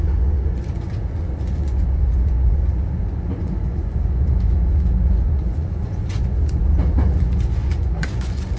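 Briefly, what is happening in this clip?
Hankyu Kyoto Line electric train running along the line, heard from just behind the driver's cab: a steady low rumble that swells and eases slowly, with occasional sharp clicks.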